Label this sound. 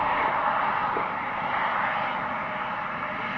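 jet engine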